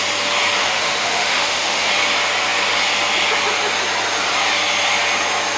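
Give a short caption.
Canister vacuum cleaner with hose and wand running steadily.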